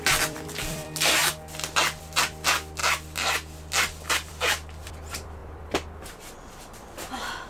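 Repeated rubbing strokes by hand, about three a second, stopping about five seconds in, over a steady low hum that ends about a second later.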